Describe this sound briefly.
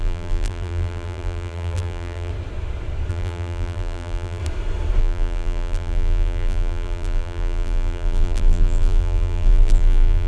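Low, steady rumble of a double-decker bus in motion, heard from its upper deck, swelling and easing as it drives, with occasional light clicks and rattles.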